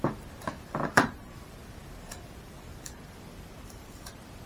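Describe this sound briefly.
Scissors and tape being handled on a tabletop.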